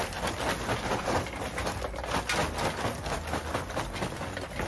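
Lumpwood charcoal tipped from a sack into a barbecue pan: a continuous run of irregular rattling clicks and crackles.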